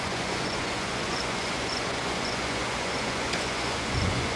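Steady hiss of outflow wind on the camcorder microphone, with a faint high chirp repeating a little under twice a second. A small click comes past the middle, and a low gust buffets the microphone near the end.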